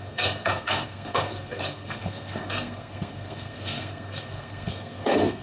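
Wooden chopsticks tapping and scraping against an aluminium pan while stirring pieces of bird braising in coconut water: a string of separate light clicks, and one louder knock near the end.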